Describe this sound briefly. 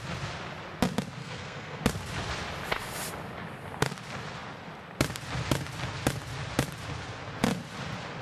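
Aerial firework shells bursting in a continuous barrage.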